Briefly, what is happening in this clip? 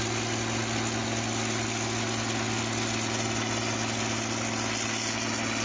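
John Deere 4840 tractor's six-cylinder turbo diesel running steadily under load while powering a John Deere 7701 pull-type combine through the PTO, the combine's threshing machinery running as it harvests corn. A steady, dense mechanical hum that grows slowly a little fainter.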